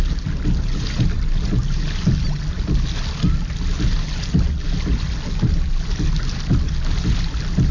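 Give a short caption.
Wind buffeting the camera microphone, with water washing along a moving kayak's hull.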